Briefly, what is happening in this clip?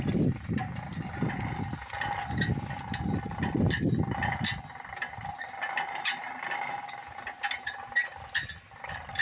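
Borewell pump lifting machine running, its electric motor and gearing giving a steady whine as the pump's pipe is hauled up out of the borewell, with scattered metallic clicks and knocks.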